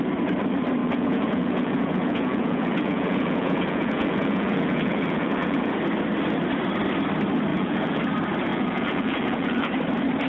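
GE C30-S7 and B23-7 diesel-electric locomotives passing at close range under power, pulling a freight train away from a stand: a loud, steady diesel engine rumble with some rail clatter. The second locomotive comes alongside near the end.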